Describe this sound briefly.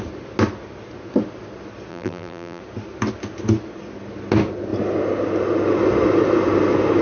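Scattered clicks and knocks of the plastic fan housing being handled.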